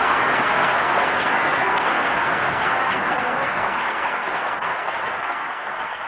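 Audience applauding, a loud, steady spatter of clapping that fades away over the last few seconds.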